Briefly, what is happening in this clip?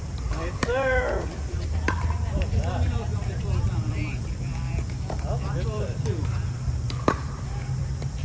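Pickleball paddles striking the hollow plastic ball in a rally.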